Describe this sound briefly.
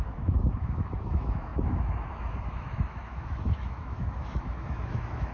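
Wind buffeting the microphone in uneven low gusts while a paraglider wing is kited on the ground.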